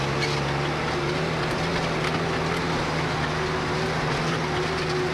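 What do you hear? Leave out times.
New Holland T6050 tractor engine running steadily under load as it pulls a loaded dung spreader across the field, heard from inside the cab.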